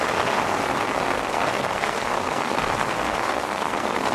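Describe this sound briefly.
Torrential rain falling steadily, a dense, even hiss of drops that holds at one level throughout.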